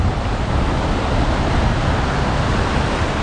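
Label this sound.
ocean waves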